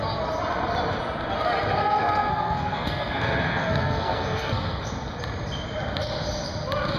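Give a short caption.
A basketball game in a gym: a ball bouncing on the hardwood floor, with players' voices calling out across the court.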